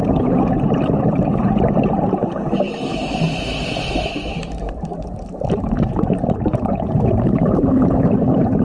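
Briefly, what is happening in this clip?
Scuba diver breathing through a regulator underwater.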